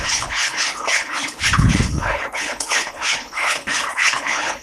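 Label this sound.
spoon stirring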